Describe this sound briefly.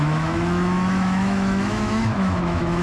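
Subaru BRZ drift car's engine heard from inside the cabin, revving hard and swinging up and down in pitch over and over through a drift run, with the tyres squealing.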